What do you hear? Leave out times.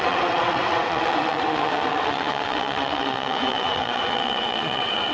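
Dhaka Metro Rail electric train pulling into the platform and slowing.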